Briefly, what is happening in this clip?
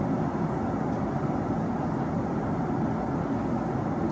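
Steady cabin noise of a Boeing 747-8 in cruise: an even, low roar of airflow and engines heard from inside the cabin.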